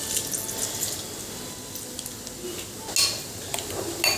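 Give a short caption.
A utensil stirring thick batter in a glass bowl, clinking against the glass now and then.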